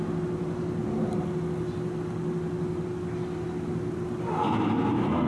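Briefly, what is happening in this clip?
Hippopotamuses moving in an indoor pool over a steady hum.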